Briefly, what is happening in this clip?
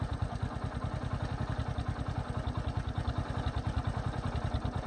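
A vehicle engine idling steadily, a faint, rapid low throb with no change in speed.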